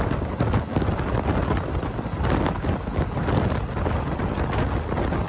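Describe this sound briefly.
Wind buffeting a phone's microphone.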